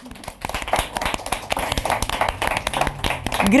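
A group of people applauding, with many hands clapping that pick up about half a second in. A woman's voice starts speaking near the end.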